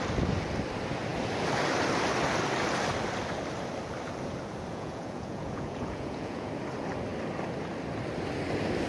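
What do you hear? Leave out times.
Ocean surf washing up the shallow beach, a steady rush with three louder swells as waves break and run in.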